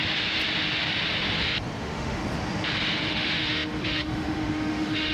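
Jet airliner engine noise, a steady broad rumble with a low hum, overlaid by a hiss that cuts in and out abruptly about four times.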